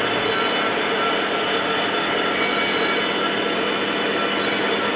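Lionel O-gauge model train with two SD70ACe diesel locomotives, running on three-rail tubular track: a steady rolling rumble of wheels on track mixed with the locomotives' RailSounds diesel engine sound. Near the end a louder sound with several steady tones comes in.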